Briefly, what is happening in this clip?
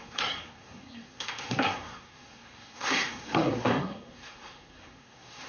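Hand work on a wooden frame at a bench vise: a series of wooden knocks and clatter.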